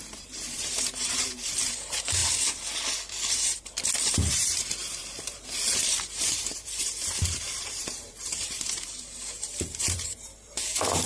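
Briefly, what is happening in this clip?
Baking paper crinkling and rustling as a wooden rolling pin rolls shortcrust dough out beneath it, with a few soft knocks of the pin against the counter.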